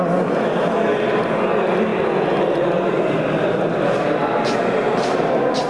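Indistinct chatter of several people talking at once in a large hall, with a few short clicks near the end.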